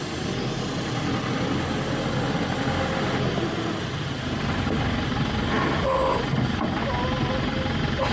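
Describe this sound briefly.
Thaco Forland dump truck's diesel engine running as the loaded truck drives up a dirt track, getting steadily louder as it approaches.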